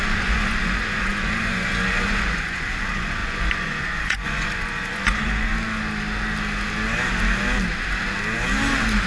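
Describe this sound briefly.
2014 Arctic Cat M8000 Sno-Pro snowmobile's two-stroke twin engine running under way, its revs rising and falling again and again as the throttle is worked.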